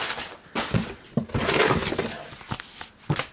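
Crumpled brown kraft packing paper crinkling and rustling as it is pulled from a cardboard box, in several bursts with a few sharp knocks.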